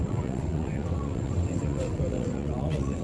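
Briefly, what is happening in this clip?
Steady low rumble on the open deck of a moving cruise boat, wind and engine drone together, with faint passenger chatter over it.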